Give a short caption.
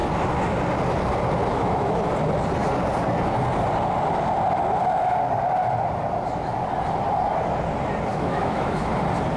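MTR K-Train electric multiple unit running between stations, heard inside the carriage.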